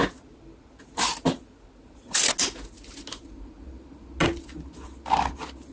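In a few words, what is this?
power tool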